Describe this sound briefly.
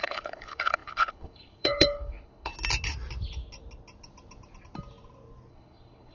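Metal spoon stirring and scraping quickly against a glass mixing bowl of thin batter.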